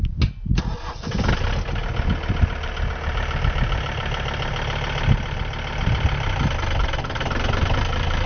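John Deere 5325 utility tractor's diesel engine running as the tractor drives toward and past. The sound turns loud and dense about half a second in and then holds steady.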